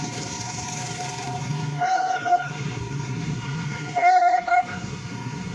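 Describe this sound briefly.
A curved horn trumpet blown in steady single-pitch blasts: two short toots.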